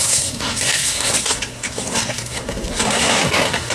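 Paper rustling and sliding as cut and torn paper pieces are handled and laid on a journal page, in several short rustles with a few light taps.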